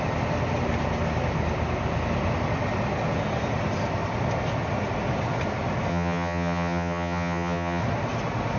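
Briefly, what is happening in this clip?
Diesel engine of a Hino AK8 bus heard from inside the cabin, running steadily at low speed in stop-and-go traffic, a constant low engine hum under general road and cabin noise.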